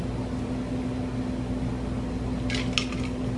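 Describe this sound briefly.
Steady low hum of a running household appliance.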